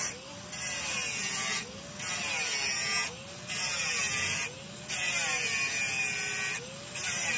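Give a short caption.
Electric angle grinder with a cut-off disc slicing through thin steel sheet.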